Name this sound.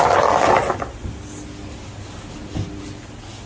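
ball track toy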